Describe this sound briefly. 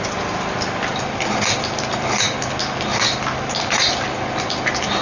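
Scattered light clicks and taps of a small cleaning brush working over a STIHL chainsaw with its cover off and engine stopped, over a faint steady background.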